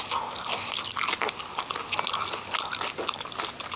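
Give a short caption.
Close-up crunching and chewing of crispy breaded fish sticks: repeated crackling bites.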